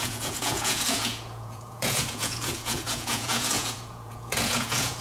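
Chef's knife slicing down through a scored red onion onto a plastic cutting board, dicing it. Quick tapping cuts come in three runs, with brief pauses between them about one and a half seconds in and about four seconds in.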